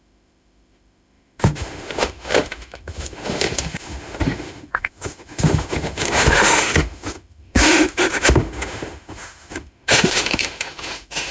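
A cardboard shipping box opened by hand: crumpled kraft packing paper rustling and crinkling and the cardboard flaps scraping, in irregular handling noises starting about one and a half seconds in, with one sharp crack about four and a half seconds in.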